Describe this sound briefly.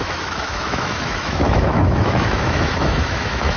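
Wind buffeting the phone's microphone over the hiss of skis sliding on groomed snow during a run.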